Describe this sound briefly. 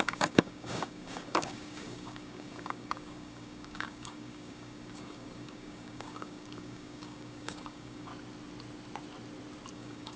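Dachshund biting and crunching a green Dentifresh dental chew stick held in a hand.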